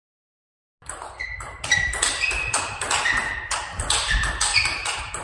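Table tennis rally: a celluloid-type ball cracking off the paddles and bouncing on the table in quick succession, about three to four clicks a second, starting about half a second in.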